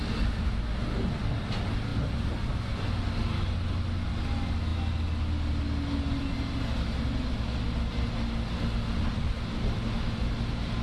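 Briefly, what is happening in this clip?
Running sound inside the motor car of a JR West 103 series electric train: a steady traction-motor hum with the rumble of wheels on rail.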